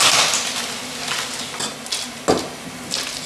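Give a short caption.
Cooking sounds.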